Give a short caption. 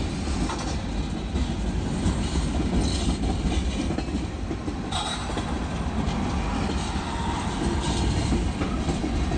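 Freight cars of a manifest freight train (tank cars and covered hoppers) rolling past close by: a loud, steady rumble of steel wheels on rail.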